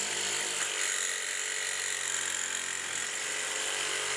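Power drill spinning a hole saw through wood in one steady cut, its motor pitch shifting slightly as it bites.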